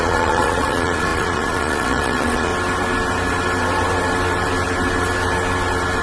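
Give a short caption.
Steady electrical hum with hiss, holding several fixed tones, and a few faint soft swells.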